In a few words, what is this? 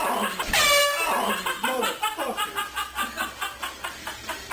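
air horn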